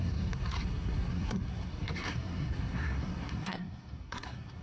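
Metal ladle scooping biryani out of a large aluminium pot, knocking and scraping against the pot in a series of sharp clinks, over a steady low rumble.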